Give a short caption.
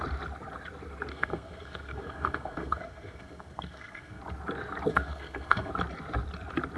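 Seabird Discovery sea kayak being paddled: irregular paddle splashes and drips over a steady wash of moving water.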